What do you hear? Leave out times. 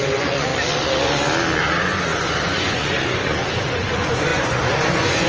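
Many motocross bikes running and revving together. Their overlapping engine notes keep rising and falling without a break.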